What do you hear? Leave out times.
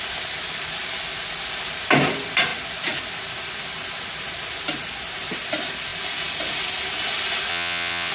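Seasoned chopped chicken sizzling on a steel griddle while a metal spatula stirs it, scraping and clicking against the plate.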